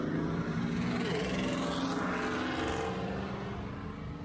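Dodge Scat Pack Widebody's 6.4-litre Hemi V8 running as the car drives, heard from inside the cabin along with road noise. The sound swells briefly about two seconds in and eases off toward the end.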